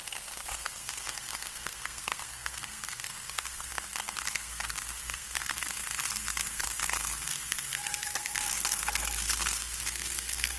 People have nightmares sometimes. For example dreaming about a stranger, who tries to get into their apartment the whole night. Then you don know if it was a bad dream or reality. If you\ll find old abandoned photographs in the frames in the street, you will take them and hang them up on the wall. Then you can be sure, that you will get the dreams of new visitors, whose portraits are hanging on the wall. Or you will dream about their death. Ive put on such photographs on the wall and somebody is now moaning in the bathroom.
Prague, Czech Republic, 14 August 2009